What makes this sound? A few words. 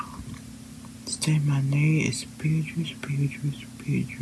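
voice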